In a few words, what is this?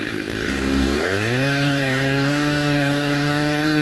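chainsaw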